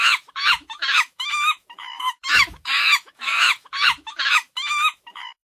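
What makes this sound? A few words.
laughter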